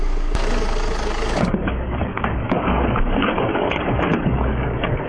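Car engine running as the tyre rolls slowly over things on paving. From about one and a half seconds in come a series of sharp pops with water splashing as water balloons burst under the tyre.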